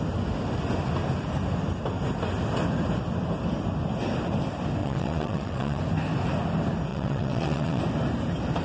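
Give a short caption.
Double-stack well cars of an intermodal freight train rolling past, a steady rumble of steel wheels on the rails with scattered clicks.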